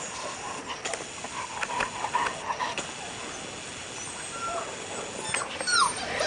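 Bernese mountain dog puppies giving faint, short high squeaks and whimpers, including a falling whimper about six seconds in. A single sharp click comes just before it.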